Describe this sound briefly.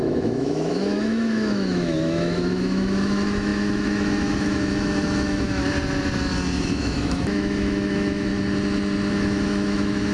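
BMW S1000RR inline-four engine heard from the bike's own camera.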